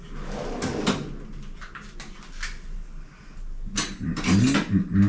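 Kitchen cutlery drawer pulled open and utensils clattering and knocking as someone rummages through it. A low voice comes in briefly near the end.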